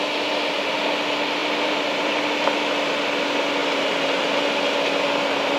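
Volvo FH16 700 road train's 16-litre straight-six diesel running steadily as it rolls slowly forward on dirt, a steady hum over a broad hiss that grows a little louder near the end.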